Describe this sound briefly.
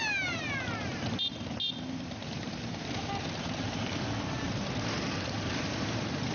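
A long column of large cruiser and touring motorcycles riding slowly past, many engines together making a steady low rumble.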